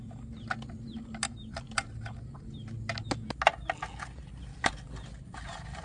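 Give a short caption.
Irregular metallic clicks and knocks from hand tools working on generator parts, over a low steady hum.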